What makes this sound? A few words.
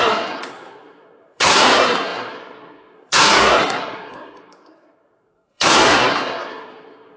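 pistol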